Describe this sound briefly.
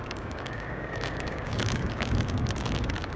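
Jet airliner landing in wind and rain.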